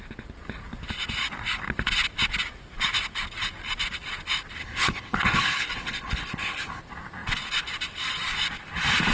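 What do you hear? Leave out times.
Scuffs and scrapes of a hiker's shoes and hands on sandstone, with scattered sharp knocks as the action camera is jostled during the climb.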